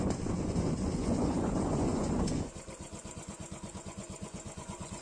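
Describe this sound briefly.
Royal Enfield 500cc single-cylinder motorcycle on a rough off-road track.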